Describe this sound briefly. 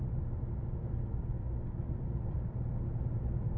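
Steady drone of a heavy truck's diesel engine and road noise inside the cab, driving at a constant speed on a highway. A deep rumble dominates throughout.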